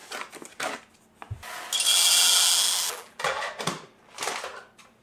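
Whole coffee beans poured from a paper bag into the hopper of a Baratza Vario burr grinder: about two seconds in, a rush of beans lasting about a second, with bag rustles and small clicks before and after it.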